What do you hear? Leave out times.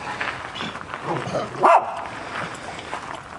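Dogs barking: a handful of short, sharp barks spaced irregularly.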